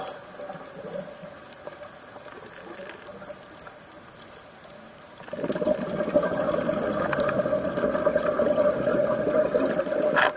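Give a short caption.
Scuba diver's exhaled air bubbling out of the regulator, heard underwater.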